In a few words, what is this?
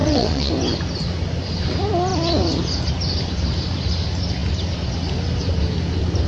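animal calls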